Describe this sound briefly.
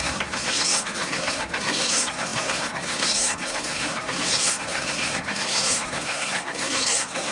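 Funsun DTF printer printing onto film.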